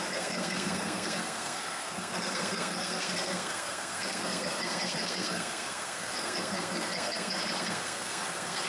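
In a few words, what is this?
scratchcard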